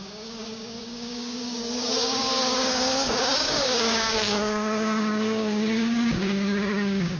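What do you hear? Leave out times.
Rally cars at speed on a gravel stage: engines at high revs, the pitch climbing and dropping sharply as the drivers shift and lift, with gravel spraying off the tyres.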